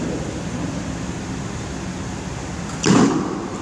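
A single sharp crack of a badminton racket striking a shuttlecock, about three seconds in, with a short echo dying away in the hall.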